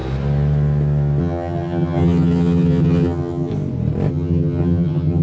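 Motorcycle engine running at a held, steady note, getting louder about two seconds in and then dropping away a second later.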